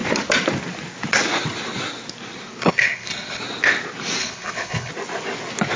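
Doberman panting, with a handful of sharp clicks scattered through; the two loudest come about two and a half and three and a half seconds in.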